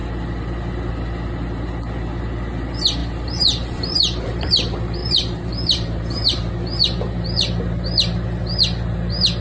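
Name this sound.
chick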